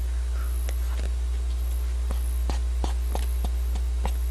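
Eating ice cream from a tub with a spoon: a string of short mouth and spoon clicks, about two or three a second, starting about a second in, over a steady low hum.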